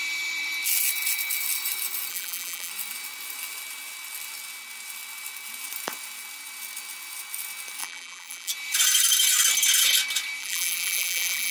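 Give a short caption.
MIG welding arc sizzling steadily on steel pipe.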